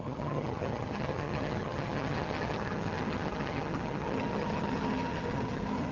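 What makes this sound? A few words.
track loader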